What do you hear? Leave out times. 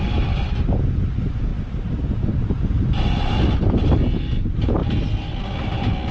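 Jeep Wrangler Rubicon crawling over rock: a steady low engine and drivetrain rumble with repeated knocks and clatter. A higher whine comes and goes several times.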